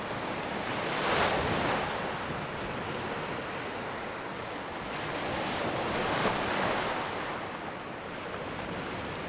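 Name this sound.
ocean waves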